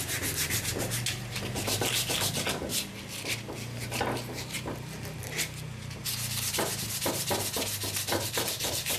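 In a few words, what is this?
file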